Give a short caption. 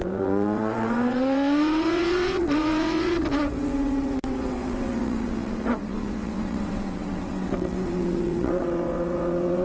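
Kawasaki ZX-6R inline-four running through an aftermarket exhaust with its dB killer removed, very loud, on the move. The revs hold fairly steady.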